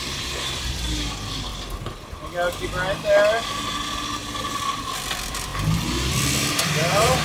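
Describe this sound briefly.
1988 Toyota 4Runner's engine running at low crawling speed with a steady drone that dips and picks up a few times as it climbs over boulders in low range. People's voices are heard in the background.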